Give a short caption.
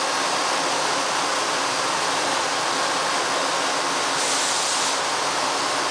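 Steady rushing of water flooding up into a Panama Canal lock chamber, the surface churning as the chamber fills, under a faint steady whine.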